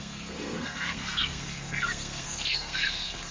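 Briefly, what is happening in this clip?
Wild birds calling.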